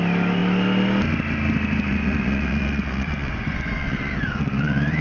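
Motorcycle engine running under way, heard from the rider's seat, its note changing about a second in. A thin high whine dips in pitch and rises back near the end.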